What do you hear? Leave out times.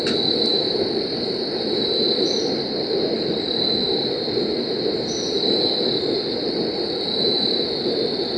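Evening riverside ambience.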